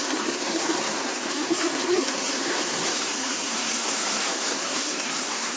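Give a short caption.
Case IH 9370 Steiger tractor's turbocharged six-cylinder diesel running steadily under load, pulling a deep-working disk ripper, as a steady hum under an even rushing noise.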